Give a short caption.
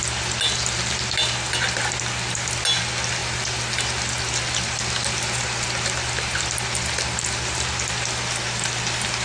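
Sausage pieces sizzling in hot oil in a frying pan, a steady crackle with sharp pops now and then. A steady low hum runs underneath.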